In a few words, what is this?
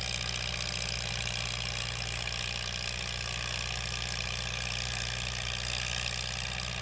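tractor engine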